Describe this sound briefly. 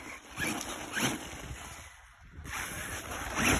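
Electric RC car revving in several short bursts, its tyres spinning and skidding on loose gravel and slush.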